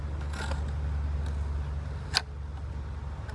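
A steady low mechanical rumble, like a running engine, with a single sharp click about two seconds in.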